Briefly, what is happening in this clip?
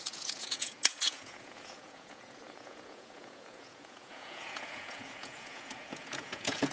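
Ash-coated sugar cube burning after being lit with a match: a faint hiss.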